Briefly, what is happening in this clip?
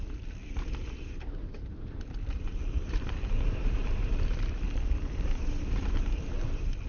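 Mountain bike ridden fast down a dirt trail.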